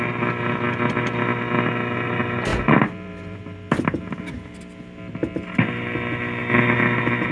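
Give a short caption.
A 1935 RCA Model 118 tube radio humming steadily from its speaker as it is brought up slowly on a variac after recapping, its first sign of life. A few sharp crackles and pops break in over the hum.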